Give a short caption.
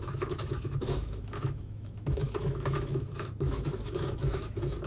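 Cardboard 3D jigsaw puzzle pieces being sorted by hand on a tabletop: a steady stream of small irregular clicks and rustles as pieces are picked out, slid and turned over. A low steady hum runs underneath.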